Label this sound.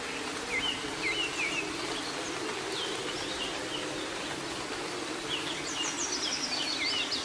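rain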